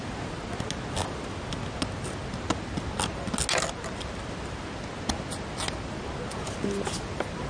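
Small scissors snipping through a thin red sheet around a paper template: a series of short, quiet snips with one louder snip a little before halfway.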